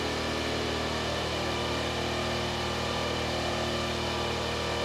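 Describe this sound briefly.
Combat robot Cobalt's spinning weapon running at speed, giving a steady, unbroken hum.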